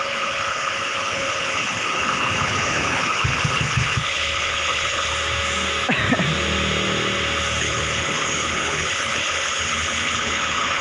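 Suzuki Satria FU motorcycle engine being cranked without catching, a steady mechanical whir. Near the end the engine fires and begins running much louder.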